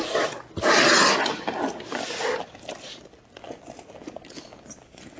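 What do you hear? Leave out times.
A quilted leather handbag with a metal chain strap being handled: the leather rustling and creaking as it is turned and items are slipped into its front pocket, in irregular bursts with occasional sharp clicks.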